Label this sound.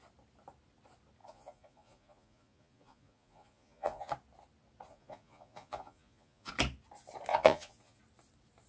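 plastic toy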